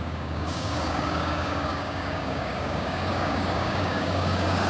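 Heavy diesel truck engine running, a steady low drone with a rushing noise that grows slightly louder, as trucks try to tow a stalled loaded truck up a steep climb.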